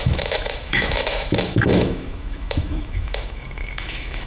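Light clicks, taps and knocks of hands handling a small plastic container and a block of wood, scattered irregularly, with a louder knock about two seconds in.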